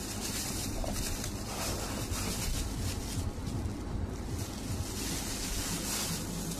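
Clear plastic bag crinkling and rustling as a small folding desk fan is handled and unwrapped from it, with one sharp click about two and a half seconds in.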